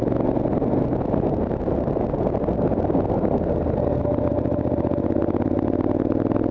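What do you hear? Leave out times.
Motorcycle engine heard from the rider's seat while climbing, its pitch rising in several pulls under acceleration and dropping back between them, over steady wind and road noise.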